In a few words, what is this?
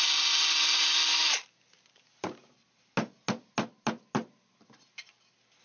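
cordless drill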